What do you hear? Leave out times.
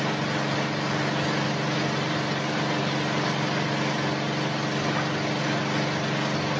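Steady hum of a running machine, engine-like.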